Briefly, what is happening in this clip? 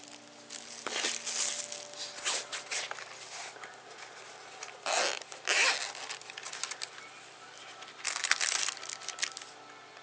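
Clear plastic bag crinkling in several bursts as it is handled and a pair of sunglasses is pulled out of it.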